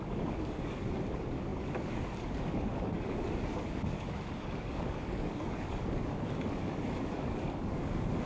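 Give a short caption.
Sailboat under way: wind buffeting the microphone over the steady rush and splash of water along the hull.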